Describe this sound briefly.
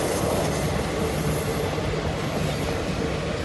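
Passenger coaches of an Indian Railways train rolling steadily past close by: a continuous rumble and clatter of wheels on rail.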